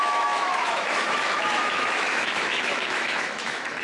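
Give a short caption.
Audience applauding and cheering, with a couple of long, held whoops over the clapping.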